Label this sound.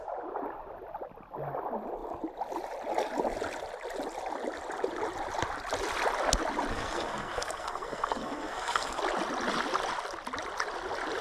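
stream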